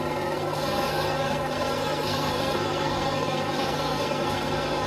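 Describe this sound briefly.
Steady mechanical hum of a film projector running, a stack of even tones that does not change.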